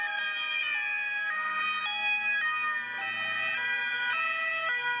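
German ambulances' two-tone sirens (Martinshorn) sounding together. Each siren steps back and forth between a high and a low note, and the overlapping sirens fall in and out of step.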